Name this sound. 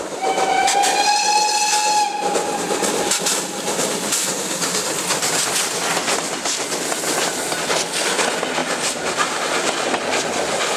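steam locomotive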